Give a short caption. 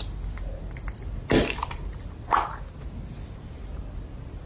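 Hands handling small decorative plastic containers: scattered clicks, taps and rustles of plastic, with a few sharper clicks among them.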